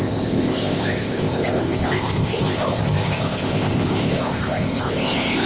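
Busy city street at night: several people talking at once nearby, over a steady wash of traffic noise.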